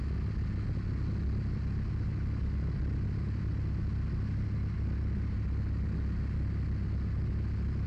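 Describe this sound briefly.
Zlin Z 42 light aircraft's inverted six-cylinder piston engine and propeller running steadily in level flight, heard loud from inside the cockpit as a steady low hum with rushing air over it.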